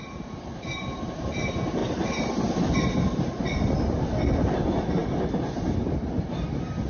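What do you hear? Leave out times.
Commuter train with Comet coaches passing close by.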